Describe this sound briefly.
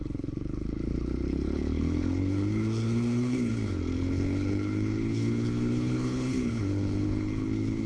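TaoTao TBR7 motorcycle's small single-cylinder engine, geared up with a 17-tooth front sprocket, running at a steady cruise with wind and road noise.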